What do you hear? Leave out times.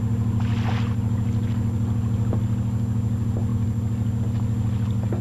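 A fishing boat's engine running steadily: a low, even hum with a fast pulse.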